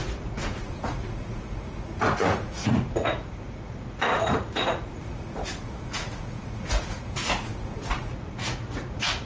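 Irregular knocks and clicks of kitchen utensils and containers being handled and set down, loudest about two and four seconds in.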